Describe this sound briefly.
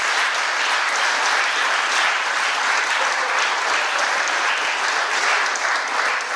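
Audience applause.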